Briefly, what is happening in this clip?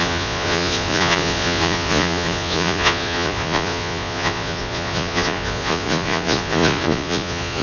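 Pliers gripping and working a car battery's cable terminal.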